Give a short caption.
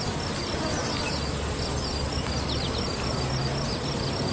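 Outdoor wildlife chirping: a steady, evenly repeating high-pitched chirp that runs on throughout, with short falling chirps scattered over it and a low hum underneath.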